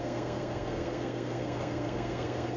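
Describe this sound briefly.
1977 Gleaner M2 combine running with shelled corn pouring from the fill auger into the grain tank: a steady machine hum over a constant low drone.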